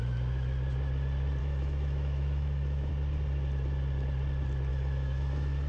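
A vehicle engine running steadily, a loud, even low drone with a faint steady whine above it. A short burst of hiss comes just before the end.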